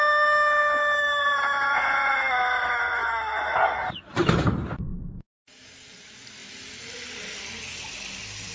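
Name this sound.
rooster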